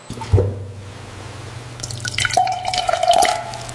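Liquid dripping and splashing over a steady low hum, with a dull knock about half a second in and a run of drips and a short ringing tone in the second half.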